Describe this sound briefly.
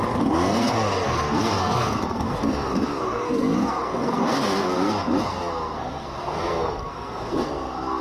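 Dirt bike engine ridden hard off-road, revving up and falling back again and again as the rider accelerates, shifts and brakes, with occasional sharp knocks from the bike over the rough trail.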